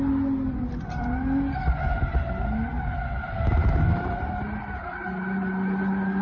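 Car drifting, heard from inside the cabin: the engine revs hard, its pitch wavering up and down, over a steady tyre squeal.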